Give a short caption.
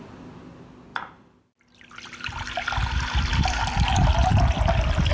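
Water poured from a jug into a saucepan, filling it with about a litre.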